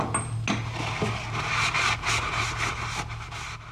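Handling noise: two sharp clicks in the first second, then irregular scratchy scraping and rustling over a low steady hum.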